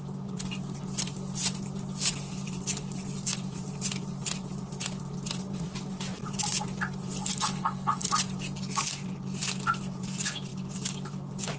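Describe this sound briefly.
Metal ladle stirring and scooping soup in a stainless-steel pan.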